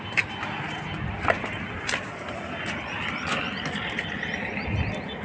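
Steady outdoor background noise with a few light clicks.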